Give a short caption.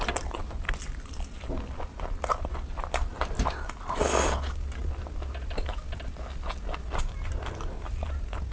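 Close-miked eating: wet chewing and biting of saucy fried chunks and noodles, with many small clicks and mouth smacks, over a low steady hum.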